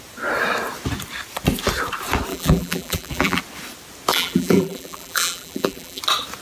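Handling noise from hands and a paperback guidebook. A brief rustle is followed by an irregular string of about a dozen sharp clicks and soft thumps.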